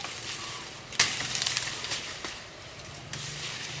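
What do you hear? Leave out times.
Machete or bush knife cutting through tall grass stalks, with rustling leaves and a few sharp chops and snaps at irregular intervals over a faint low steady hum.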